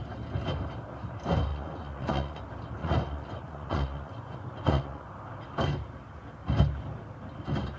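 Miele W2573 front-loading washing machine in its main wash, the drum turning and lifting a load of wet microfiber cloths so they drop and splash back into the water about once a second, over a low steady motor and drum hum. The tumbling stops right at the end.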